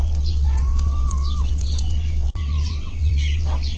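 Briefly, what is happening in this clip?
Chickens clucking and small birds chirping, over a steady low rumble that is the loudest thing heard.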